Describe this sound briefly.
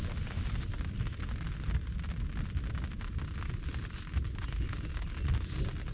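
Heavy rain pattering fast and dense on the fabric roof of a pop-up hunting blind during a thunderstorm, over a continuous deep rumble.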